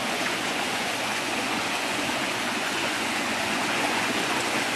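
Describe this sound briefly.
A rocky stream rushing and splashing over boulders and small cascades, a steady rush of water.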